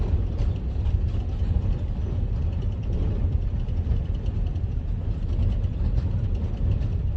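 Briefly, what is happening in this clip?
Heavy diesel truck under way, with a steady low engine and road rumble heard from inside the cab.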